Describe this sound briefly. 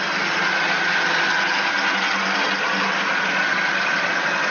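Plastic extrusion machine running.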